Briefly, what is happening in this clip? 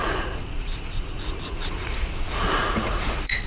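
Light handling of a short threaded steel conduit nipple as it is turned in the hands and marked with a felt-tip marker: scattered small clicks and taps.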